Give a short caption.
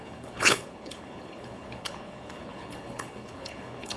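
Eating rice by hand: fingers mixing rice with okra curry on a steel plate, and chewing.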